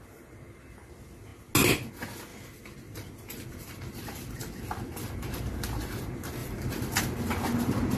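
A plastic spatula knocks once against a stainless steel cooking pot, with a short ring, then the crisp crackle and rustle of a large leaf being folded around rice by hand. A low rumble slowly grows louder toward the end.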